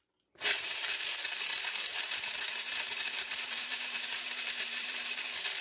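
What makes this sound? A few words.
coffee grinder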